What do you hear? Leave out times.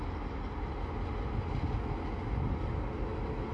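EMD G26CW diesel-electric locomotive running under power as it hauls a train of tank wagons past, its 16-cylinder two-stroke engine giving a steady low hum.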